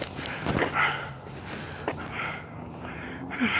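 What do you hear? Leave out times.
A man's heavy, laboured breathing from exertion, with his footsteps.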